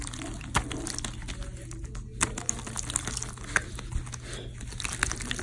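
Soft, watery jiggly slime being pressed and squished flat by hand on paper, making scattered small wet clicks and crackles that sound like water.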